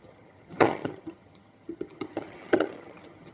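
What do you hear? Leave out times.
Irregular light clicks and knocks of a small plastic contactor and its wires being handled on a desk while a wire is fitted to the A1 coil terminal.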